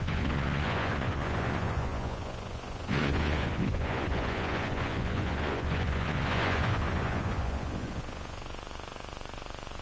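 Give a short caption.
Heavy artillery bombardment.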